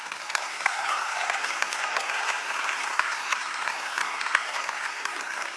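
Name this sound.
audience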